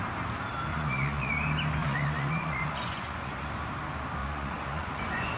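Open-air ambience: a steady low hum of distant traffic, with a few short bird chirps about a second in and again near the end.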